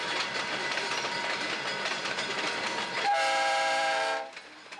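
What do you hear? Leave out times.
First-generation diesel road-switcher locomotive running alongside with its freight cars.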